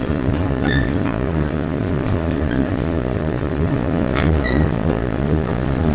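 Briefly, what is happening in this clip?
Interior running noise of a Seoul Metro Series 4000 electric train with a refitted inverter: steady wheel-and-rail rumble under a faint motor whine, with scattered short clicks and squeaks from the wheels.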